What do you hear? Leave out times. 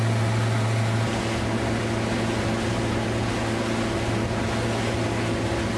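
Motorboat engine running at speed with a steady low drone, over the rush of water from the wake.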